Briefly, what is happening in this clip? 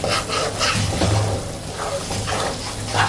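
Wooden spatula stirring and scraping thick masala paste around a nonstick kadhai while it sizzles softly in oil, in a run of short strokes.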